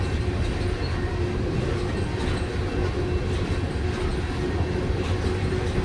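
Freight train cars passing close by at speed: steel wheels rolling on the rails in a steady, continuous rush of noise, with a faint steady whine throughout.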